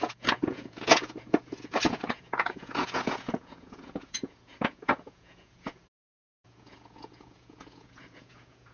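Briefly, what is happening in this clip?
Clicks and clatter of metal hardware and tools being handled while the latches are taken off a wooden box.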